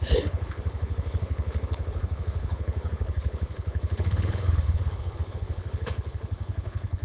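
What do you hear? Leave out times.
Honda Magna 50's small single-cylinder four-stroke engine running with a steady, fast pulsing beat, picked up by a camera mounted on the bike. A few clicks and knocks come through.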